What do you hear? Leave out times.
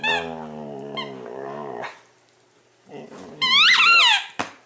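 Border collie chewing a purple rubber squeaky toy, squeezing out several runs of high squeaks while growling low between and under them.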